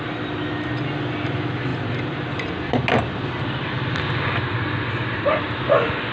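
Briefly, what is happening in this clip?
Workbench handling sounds during soldering work on an amplifier board: a few light clicks.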